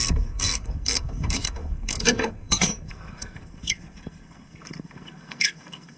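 Rapid ratcheting clicks of a spanner winding out a loosened 19 mm rear brake caliper bolt on a Nissan 350Z. The clicks run for about three seconds, then stop, and a few faint metallic clicks follow.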